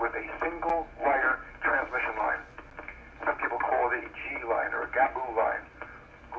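Speech only: one voice talking, heard through a narrow-band, telephone-like recording with a faint low hum beneath.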